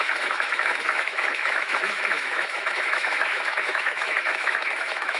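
An audience applauding: dense, steady clapping throughout.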